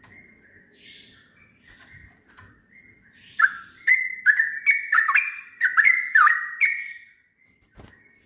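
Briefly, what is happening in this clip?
Yellow-vented bulbul singing.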